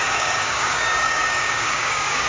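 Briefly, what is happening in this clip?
Handheld hair dryer running steadily, blowing air over wet epoxy: an even rush of air with a thin, steady whine.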